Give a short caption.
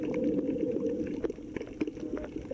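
Muffled underwater noise picked up by a camera held below the surface while snorkelling: low gurgling and water movement.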